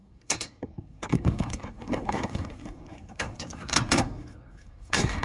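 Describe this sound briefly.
Scattered clinks and knocks of sockets and tools against the hybrid battery pack's metal fittings.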